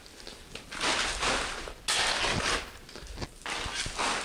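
Steel shovel digging into gravelly soil: scraping and crunching as the blade bites, with the sharpest, loudest scrape about two seconds in, and dirt and gravel tossed onto a plastic tarp.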